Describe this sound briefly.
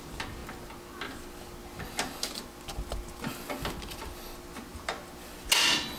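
Metal hand tools clinking and knocking on a truck's rear brake and axle parts.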